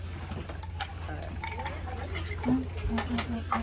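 Plates and cutlery clinking at a dining table, with low voices and a steady low hum underneath. A few short clinks come in the second half, and one sharp one near the end is the loudest sound.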